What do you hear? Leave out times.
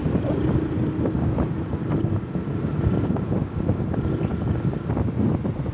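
Wind buffeting the microphone and road noise from a vehicle travelling at speed, a loud, continuous rushing with constant flutter.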